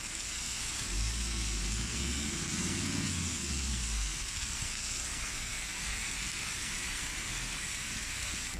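Heavy rain mixed with hail falling hard, a dense steady hiss. A deep low rumble sounds underneath from about one to four seconds in, and the downpour cuts off suddenly about a second before the end.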